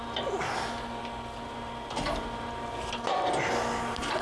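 Cincinnati Milacron-Heald 273A internal grinder running with a steady hum as its table slides. There are a few light knocks, and a sharp metallic clunk about three seconds in.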